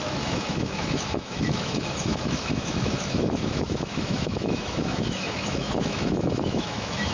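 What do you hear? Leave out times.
Ride noise inside an open pedicab moving along a city street: wind buffets the microphone in irregular gusts over tyre and road noise, with traffic around.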